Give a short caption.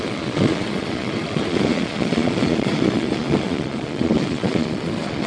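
Wind buffeting the microphone in uneven gusts, over the wash of small waves at the shoreline.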